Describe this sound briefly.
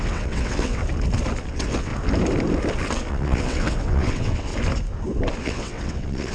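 Wind rushing over the microphone during a fast mountain-bike descent on a rough dirt trail, under the rumble of the tyres and the rattle of the bike over rocks and roots.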